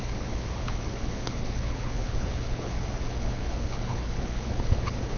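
A few faint, isolated ticks from hands handling a small clear plastic enclosure, over a steady low background hum.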